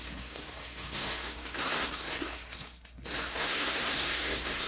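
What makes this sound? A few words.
plastic bag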